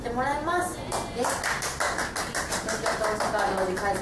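Two people clapping their hands in quick applause, about five claps a second. It starts about a second in, after a woman's voice, and runs on with voices underneath.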